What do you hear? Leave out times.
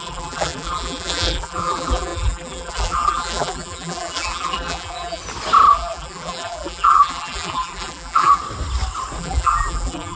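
Repeated wild animal alarm calls, described as strong calls.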